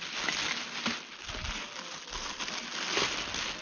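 Crumpled plastic drink bottle crinkling and crackling as it is handled.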